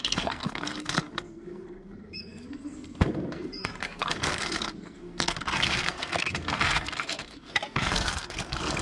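Loose plastic action figures and accessories clattering and clicking against one another as hands rummage through a pile of them, in several bursts of rattling.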